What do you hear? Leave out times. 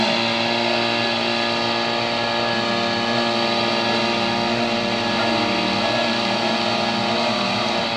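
Engine of a portable fire pump running steadily at a constant speed, pumping water from a pond into a fire hose.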